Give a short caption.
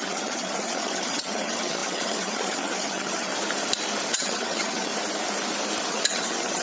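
Orange-peel and tamarind mixture sizzling steadily in a kadai while jaggery is added and stirred in. About five sharp clinks of metal utensils striking the pan.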